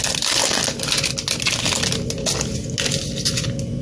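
Plastic wrapper of a 2020-21 Donruss basketball card pack being torn open and crinkled. The crackle is loudest in the first second, then thins out.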